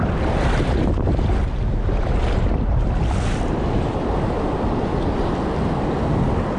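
Ocean surf washing against the shore, with wind buffeting the microphone; a louder wash about halfway through.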